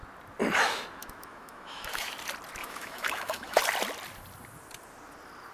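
River water splashing and trickling close by as a hand dips into it: a sharp splash about a second in, more sloshing a couple of seconds later, and another strong splash near the end.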